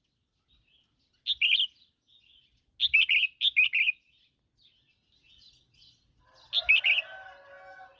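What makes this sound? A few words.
bulbul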